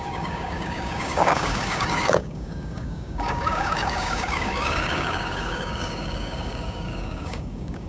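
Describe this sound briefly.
Electric motor and gear drive of an Axial SCX10 radio-controlled Jeep whining as it pushes through snow with its plow. The whine rises and falls with the throttle.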